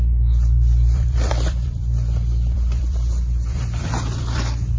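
Thin white protective wrapping rustling and crinkling as it is handled and pulled off a boxed oscilloscope, with two rustles, one about one and a half seconds in and a longer one near the end, over a steady low hum.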